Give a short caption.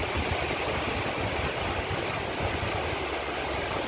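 A rocky mountain stream rushing over stones: a steady, even noise.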